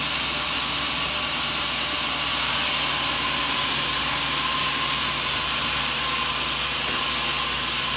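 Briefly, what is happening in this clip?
Sawmill machinery running steadily, a constant engine-like drone with hiss and no distinct cuts or knocks.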